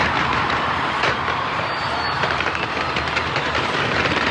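Fireworks going off in rapid succession: a continuous crackling rumble of many bursts, with one sharper bang a little under one and a half seconds in.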